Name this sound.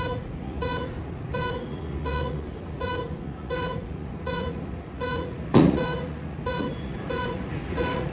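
pulse oximeter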